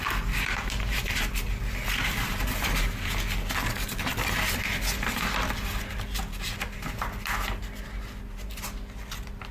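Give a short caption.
A sheet of paper rustling and crinkling as it is folded and creased by hand, in short irregular rustles and crackles.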